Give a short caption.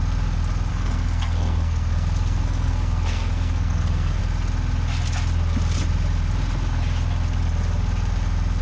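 A boat engine running steadily with a constant low hum. A few faint scrapes of a knife cutting fish on a wooden board can be heard over it.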